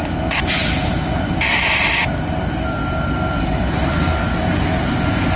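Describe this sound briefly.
Freight train running with a steady low rumble.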